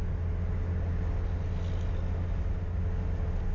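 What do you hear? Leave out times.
Steady engine and road drone inside a Volkswagen Kombi van cruising at highway speed, a constant low drone with a faint steady hum above it.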